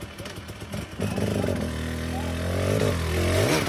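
Husqvarna dirt bike engine running at low throttle with an even low pulse, then revving up sharply about a second in as the bike climbs a wet rocky trail, its pitch climbing for a couple of seconds and dipping briefly near the end.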